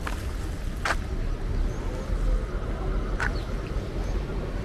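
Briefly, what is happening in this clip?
Outdoor ambience.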